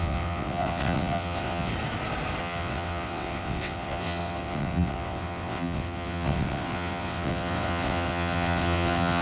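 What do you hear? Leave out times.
A 2000 International F4900 dump truck's DT530 turbo diesel engine running as the truck drives.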